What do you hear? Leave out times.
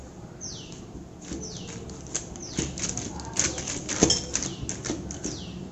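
Hands patting and pressing a stuffed dough ball flat on a plastic sheet.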